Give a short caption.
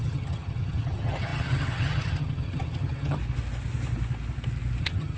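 Wind buffeting the phone microphone, a steady low rumble.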